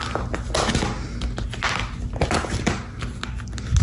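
Plastic sleeve pages of a card binder crinkling and rustling as they are handled and turned, in several short strokes, with a low thump about four seconds in.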